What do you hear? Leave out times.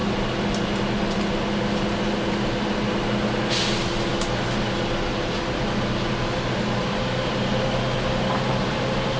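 Diesel engine of a three-axle double-decker bus idling steadily, heard on board.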